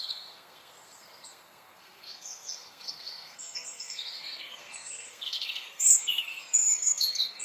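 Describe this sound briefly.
Birds chirping and singing in clusters of quick calls over a steady hiss.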